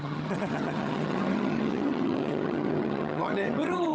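A motor vehicle's engine running over road noise, its pitch rising through the second half.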